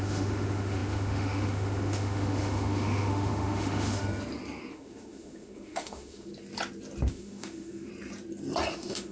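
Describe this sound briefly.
A cat eating from a metal bowl: scattered small clicks and crunches.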